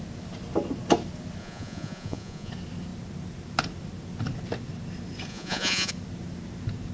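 Small brass model steam engine being handled by hand: a few light clicks and taps of its metal parts, then a brief scrape about five and a half seconds in as the boiler is lifted off the burner. A steady low hum runs underneath.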